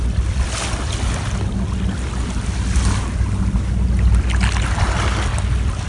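Small waves washing up on a sandy beach, a soft swell of surf every second or two, over a steady low rumble of wind on the microphone.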